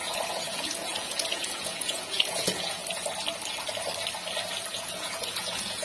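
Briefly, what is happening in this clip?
Rice and vegetables frying in a steel pan, a steady hiss.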